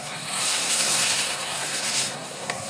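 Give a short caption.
Water from a camping-shower hose spraying onto a pony's wet coat as it is washed down: a steady hiss that swells and fades as the spray moves.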